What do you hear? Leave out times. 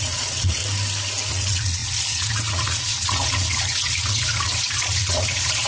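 Kitchen tap running into a stainless steel sink partly full of water, with frequent small splashes as potatoes are turned and rubbed by hand under the stream. A low hum sits underneath.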